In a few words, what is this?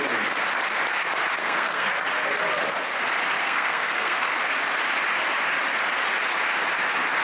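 applause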